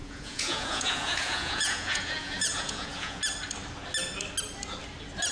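A series of short, high-pitched mouse-like squeaks, roughly one every three-quarters of a second, made as a comedy 'mouse saying good evening' effect. Audience laughter rises underneath from about half a second in.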